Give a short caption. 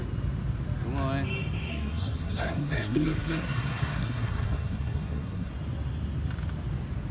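Steady low rumble of road traffic, motorbikes among it, with faint voices in the background.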